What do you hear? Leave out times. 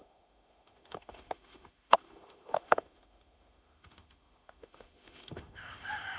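A few sharp clicks and knocks, the loudest sounds here.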